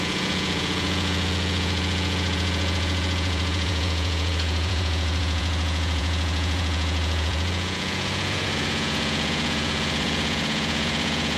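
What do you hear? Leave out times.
Datsun 280Z's freshly rebuilt L28 straight-six running steadily at a fast idle of around 2,000 rpm during engine break-in, held high so oil reaches the new bearings and mating surfaces. Its pitch shifts slightly a few times as the throttle is adjusted.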